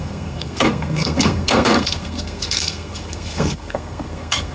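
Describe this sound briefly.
A film splicer on a flatbed editing table worked by hand: a string of sharp clicks and knocks as the cut ends of film are joined.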